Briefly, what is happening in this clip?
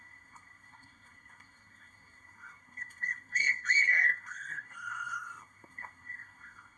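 Tibetan Terrier puppies, almost four weeks old, whining in strings of short, high, falling cries. The cries come in two bouts.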